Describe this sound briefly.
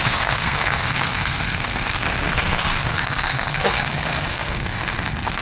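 Fish fillets frying in a pan on a portable gas camping stove.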